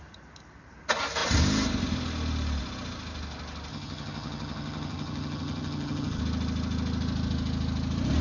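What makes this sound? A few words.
car engine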